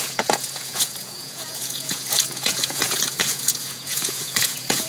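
Bare hands pressing and patting wet earth-and-straw mix onto a small cob retaining wall, with irregular crackles and a few sharp clicks.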